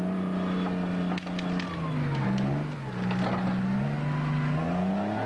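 A motor's steady drone whose pitch dips and climbs back twice midway, with a few sharp clicks about one and a half seconds in.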